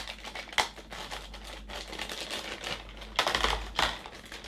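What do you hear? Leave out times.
Plastic kit packaging crinkling as small RC car parts are handled by hand, with irregular crackles and small clicks that come in bunches.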